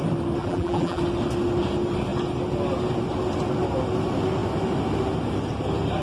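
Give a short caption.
Interior of a moving city bus: steady engine and road rumble, with a whine that slowly rises in pitch as the bus gathers speed.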